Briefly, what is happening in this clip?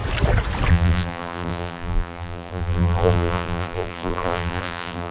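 Canoe paddle strokes, the blade dipping and splashing in calm water again and again, with wind buffeting the microphone in uneven gusts.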